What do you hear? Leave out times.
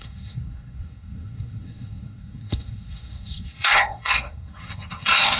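Small old holed metal coins handled in the fingers.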